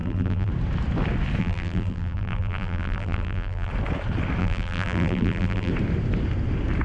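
Heavy wind rumble on the microphone of a downhill mountain bike descending a trail, with frequent short rattles and knocks from the bike over rough ground.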